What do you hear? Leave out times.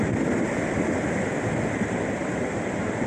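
Atlantic surf washing steadily onto a beach, with wind buffeting the microphone.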